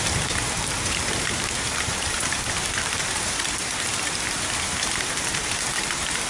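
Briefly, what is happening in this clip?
Steady rain: a soft, even hiss dotted with many small raindrop patters.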